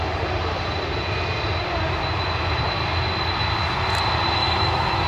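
Jet airliner engines running: a steady rumble that slowly grows louder, with a thin steady high tone over it, as the plane heads out to take off.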